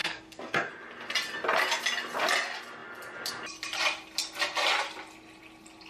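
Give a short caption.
Refrigerator door dispenser filling a tumbler.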